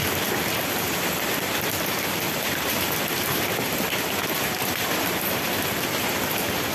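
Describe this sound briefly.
Light rain falling on foliage: a faint steady hiss with scattered small ticks of drops.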